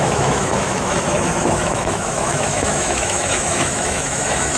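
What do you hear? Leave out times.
Hornby model diesel shunter's small electric motor whirring steadily as it runs along the track hauling a van, with occasional clicks from the wheels over rail joints.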